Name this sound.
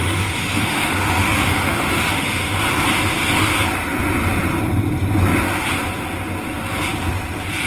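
wind noise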